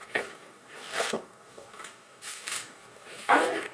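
Handling noise from a Starlink Mini satellite dish being turned over in the hands: a few short, irregular rubs and rustles of its plastic casing against hands and clothing, the loudest a little over three seconds in.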